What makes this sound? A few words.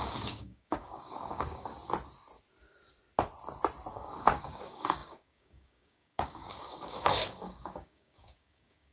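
pencil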